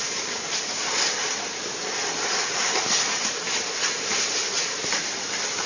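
Steady background hiss with faint, scattered rustles and soft clicks from the baby monkey's cloth dress being handled and adjusted.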